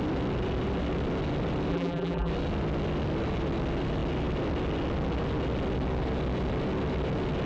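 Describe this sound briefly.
Syma X5C quadcopter's four small brushed motors and propellers buzzing loudly, heard right at the drone's onboard camera. The pitch wavers up and down with the throttle as it flies.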